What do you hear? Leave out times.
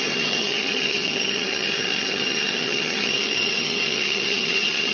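Canister vacuum switched on, rising to a steady running whine, with its hose held at a radiator valve to suck up the water as the valve is undone.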